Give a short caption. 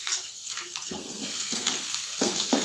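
Scrambled egg, garlic and spring onion frying in a steel wok with a soft crackling sizzle.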